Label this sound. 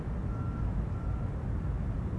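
rumble and beep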